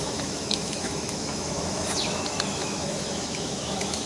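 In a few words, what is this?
ambience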